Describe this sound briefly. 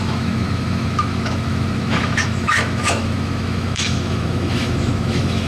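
Steel planishing dies clinking and knocking against the metal tool holders of a Mechammer MarkII as they are pulled out and dropped into place by hand: a scattering of separate sharp clicks and clanks.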